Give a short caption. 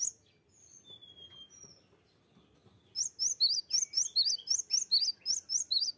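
Cinereous tit singing in four bursts.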